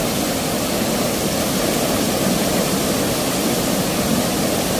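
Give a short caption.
Steady rush of water pouring through an open weir sluice gate and churning in the turbulent outflow below.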